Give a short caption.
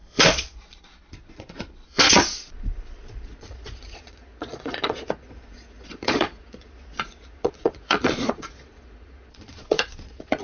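Cordless nail gun firing nails into pine shelf boards.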